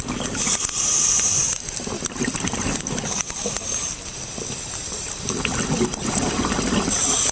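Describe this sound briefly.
Scuba diver breathing through a regulator underwater: a short hiss on each inhale.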